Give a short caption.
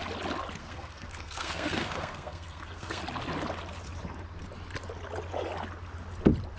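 River water splashing and running around a paddled boat.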